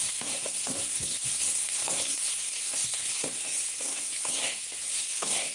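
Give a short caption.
Sliced onion, green beans and carrots sizzling in hot oil in a metal wok, sautéing, while a wooden spatula stirs and scrapes them against the pan in frequent short strokes.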